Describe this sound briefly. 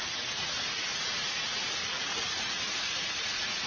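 Food sizzling in a wok: a steady, even hiss.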